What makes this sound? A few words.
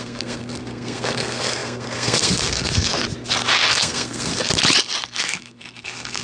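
rustling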